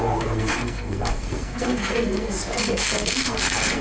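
Indistinct chatter of several students talking in a classroom, with a burst of rustling noise in the last second and a half.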